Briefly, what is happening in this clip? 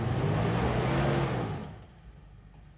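Jeep Wrangler TJ engine revving hard as its tyres spin and spray loose rock and dirt on a steep rocky climb.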